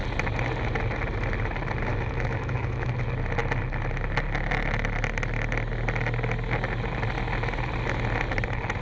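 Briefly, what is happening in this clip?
Motorcycle engine running at low town speed, its note shifting up and down a few times, under a steady rush of wind noise over the microphone.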